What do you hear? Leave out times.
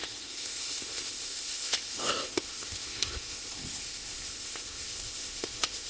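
Eel sizzling on a grill grate over charcoal: a steady hissing sizzle.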